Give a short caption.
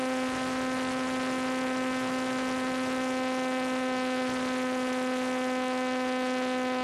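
RC model T-28 airplane's motor and propeller heard from on board, a steady high buzz at high throttle with wind noise rushing past.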